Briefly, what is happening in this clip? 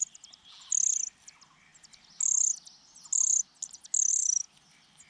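Nestlings begging with high, thin cheeps in quick irregular series, close to the microphone.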